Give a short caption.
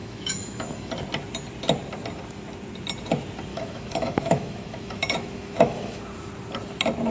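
Spanners on the collet nut of a CNC router spindle during a bit change: a string of irregular metallic clicks and clinks, over a steady hum.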